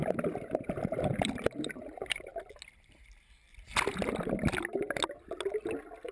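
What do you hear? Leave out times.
Pool water heard underwater through a GoPro's waterproof housing.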